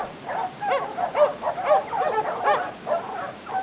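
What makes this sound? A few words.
dogs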